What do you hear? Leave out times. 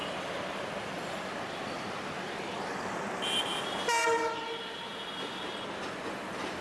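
Steady rumble of road traffic and an approaching diesel train, with a few short high toots scattered through.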